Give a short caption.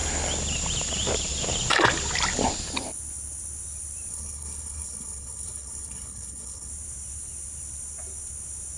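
Steady high-pitched drone of an insect chorus.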